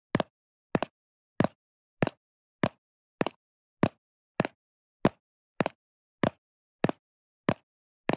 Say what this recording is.
Sound effects > Objects / House appliances
Tic-tac High Heels
High-heel footsteps recreated using two empty Tic Tac containers. The stepping pattern was carefully designed to mimic the natural rhythm of heels on a hard surface. The plastic adds a soft, rounded character to the sound, making it less sharp than real stilettos while still highly believable. If you'd like to support my work, you can get the full “High Heel Foley” pack on a pay-what-you-want basis (starting from just $1). Your support helps me continue creating both free and commercial sound libraries! 🔹 What’s included?
click, concrete, soft, plastic, tictac, foley, walking, rhythm, shoes, realistic, heels, recorded, highheel, dry, footsteps